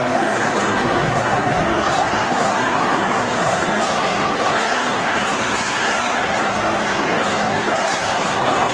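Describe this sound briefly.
Ice hockey game sound in a rink: a steady din of players' and spectators' voices calling out indistinctly.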